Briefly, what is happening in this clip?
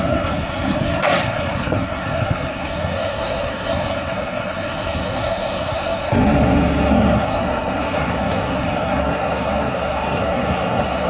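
Bobcat E42 mini excavator's diesel engine running and its hydraulics working under load as it lifts a three-quarter-ton pallet of concrete mix on pallet forks.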